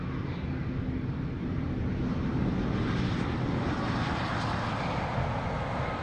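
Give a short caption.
Airbus A350-900's Rolls-Royce Trent XWB engines through a landing: a steady engine hum on short final.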